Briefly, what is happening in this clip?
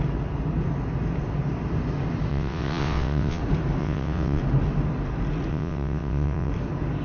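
Steady low rumble of a car's engine and tyres on the road, heard from inside the cabin.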